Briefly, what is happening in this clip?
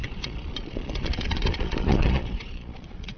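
Downhill mountain bike rolling fast down a dirt trail: tyre noise, rattling and clicking of the bike over rough ground, with wind on the microphone.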